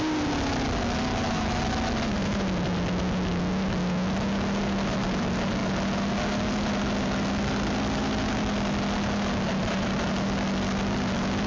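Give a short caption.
FPV quadcopter's brushless motors and propellers droning steadily over a rushing hiss.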